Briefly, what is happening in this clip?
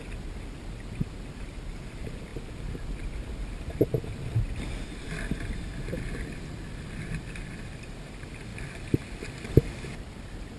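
Muffled underwater ambience heard through a camera's waterproof housing while freediving: a low, steady rumble of water moving past.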